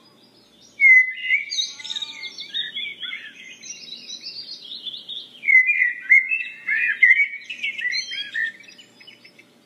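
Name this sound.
bird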